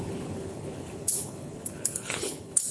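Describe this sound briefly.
Metal fork clicking and scraping against a bowl while instant noodles are eaten, many short clicks scattered through, over a steady low hum.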